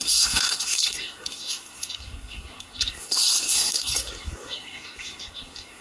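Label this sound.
food handling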